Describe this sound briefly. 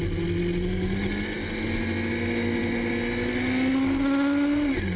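Motorcycle engine running under way, heard from on the bike.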